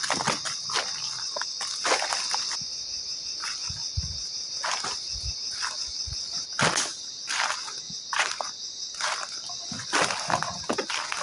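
Footsteps of a person walking through jungle undergrowth, an irregular series of steps with a louder one about six and a half seconds in. A steady high-pitched insect drone runs behind them.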